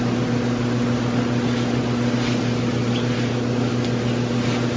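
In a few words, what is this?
electrical hum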